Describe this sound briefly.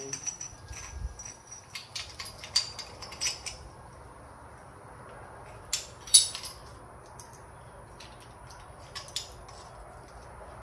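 Intermittent light metallic clicks and taps of parts and tools being worked on a dirt bike's handlebar while a throttle assembly is fitted.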